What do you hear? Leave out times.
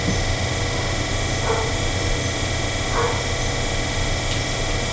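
Electric potter's wheel running at steady speed, a constant low hum throughout.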